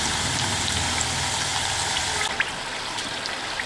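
Chakli deep-frying in hot oil: a steady sizzle with scattered small pops. About two and a half seconds in it drops to a quieter sizzle, as the chakli near the crunchy stage where the frying sound dies away.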